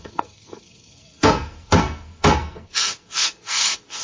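Hammer striking a socket extension held against a fuel pump lock ring to turn it loose: a few light taps, then three sharp blows about half a second apart. Near the end come several short hissing bursts.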